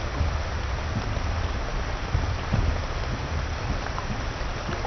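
Heavy rain falling steadily: an even rushing hiss with a low rumble underneath.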